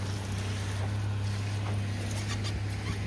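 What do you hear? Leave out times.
Small fishing boat's outboard motor running at a steady pace under way, a constant low hum, with wind and rushing water around the hull.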